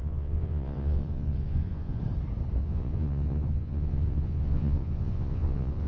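Wind buffeting the microphone: a steady, low rumble of noise without a break.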